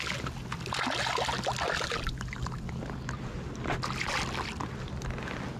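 A hooked smallmouth bass thrashing and splashing at the water's surface close to a float tube. The loudest splash comes just after the start, a second bout of splashing follows about a second in, and a few smaller splashes come later.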